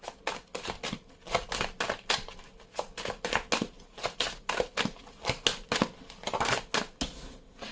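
Tarot cards being handled and drawn from the deck: a run of short papery clicks and rustles, a few a second, at irregular spacing.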